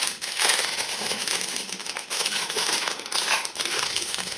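Toy blind-bag packaging being crinkled and rustled by hands, in uneven bursts while a small figure is worked out of it.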